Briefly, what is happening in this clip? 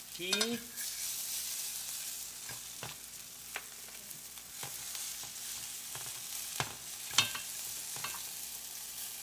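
Floured vermilion snapper fillets sizzling in hot oil in a frying pan, a steady hiss, with a few sharp clacks and taps of a fork against the pan and plate as the pieces are lifted out.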